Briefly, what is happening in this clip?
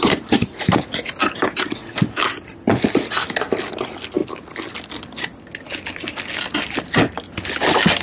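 Hands unpacking a parcel: a few light taps and knocks of a book and a cardboard box on a tabletop.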